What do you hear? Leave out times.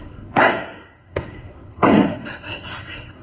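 Meat cleaver chopping a raw chicken leg quarter on a round wooden chopping board: about nine sharp chops into the wood at uneven intervals.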